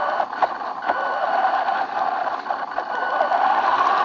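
WLtoys 10428 RC truck's electric motor and gears whining steadily as it drives over a dirt trail, picked up by its onboard camera, with tyre crunch and scattered knocks from bumps in the ground.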